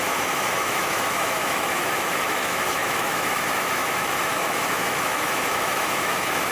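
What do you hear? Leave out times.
Steady cabin noise of a Learjet 55 on approach, heard from inside the cabin: the even drone of its two rear-mounted Garrett TFE731 turbofans mixed with airflow rush over the fuselage, with no change in pitch.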